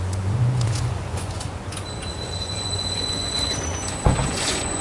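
A motor-driven homemade impact huller spinning up toward its operating speed (about 3,280 RPM): a low hum with a thin high whine that steps up in pitch as it speeds up. There is a single thump about four seconds in.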